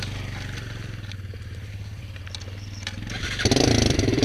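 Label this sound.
ATV engine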